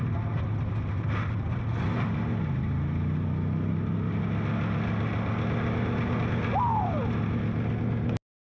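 Race car engine heard from inside the cockpit at racing speed, its note steady and then rising a little about a third of the way through. A brief high squeal falling in pitch comes near the end, and the sound then cuts off suddenly.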